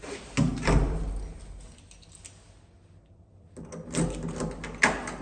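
An apartment front door shutting with a latch click and a low thud, then keys jangling and a key turning in the deadbolt with a series of sharp metal clicks in the second half.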